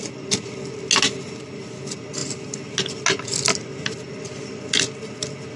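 Hands kneading mashed boiled potato with spices in a plastic bowl: irregular short taps and clicks of hands and food against the plastic, about half a dozen, scattered through a faint steady hum.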